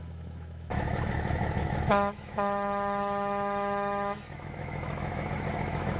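The 1955 Peterbilt 281 'Duel' truck's engine running, heard louder once inside the cab. Its horn gives a short toot about two seconds in, then a long, steady blast of nearly two seconds.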